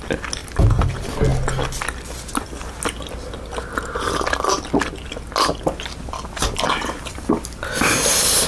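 Close-miked chewing of tteokbokki (spicy Korean rice cakes), with soft wet mouth clicks at irregular intervals. There is a low thump about a second in and a breathy hiss near the end.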